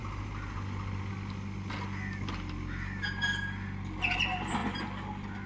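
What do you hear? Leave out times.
Hitachi mini excavator's diesel engine running steadily.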